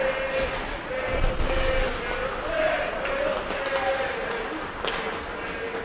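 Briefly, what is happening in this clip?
Live ice hockey game sound: arena crowd noise with a long, wavering held tone from the stands, and a few sharp clacks of sticks and puck on the ice.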